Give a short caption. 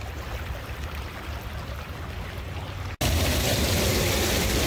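Muddy floodwater rushing down a wadi channel.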